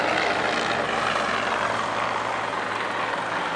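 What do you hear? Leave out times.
Firefighting helicopter flying overhead.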